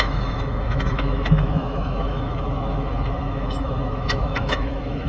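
Socket wrench working a suspension bolt under the car: a few irregular sharp metal clicks over a steady workshop hum.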